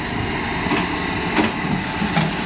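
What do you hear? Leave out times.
Hitachi crawler excavator's diesel engine running steadily.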